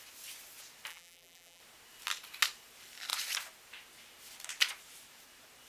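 Textbook pages rustling and crinkling as a kitten paws and bats at them: a string of short paper rustles, the loudest about two seconds in and again near five and a half.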